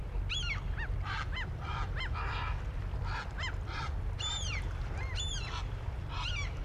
gulls and boats at Paljasaare, Tallinn
sunset by the seaside at Paljasaare Tallinn Estonia